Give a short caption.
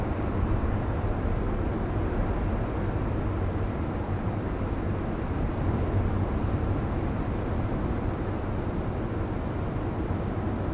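Ocean surf breaking and washing over a rocky shore.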